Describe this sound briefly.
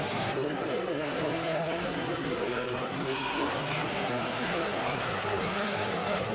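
Volkswagen Golf GTI TCR race cars' turbocharged 2.0-litre four-cylinder engines driving past on a soaked track, pitch climbing and falling again and again through gear changes, over a steady hiss of water spray.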